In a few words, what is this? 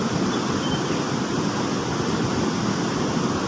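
stream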